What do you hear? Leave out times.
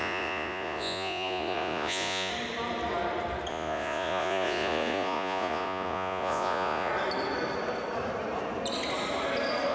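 Basketball bouncing on an indoor court amid several people's voices, echoing in a large hall, with short high squeaks now and then.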